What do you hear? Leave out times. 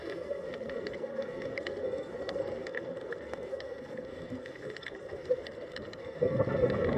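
Scuba regulator exhalations heard underwater.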